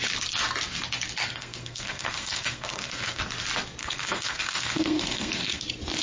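Foil tape and Reflectix foil bubble insulation crinkling and crackling in quick, irregular crackles as the tape is folded over the strip's edge and pressed down by hand.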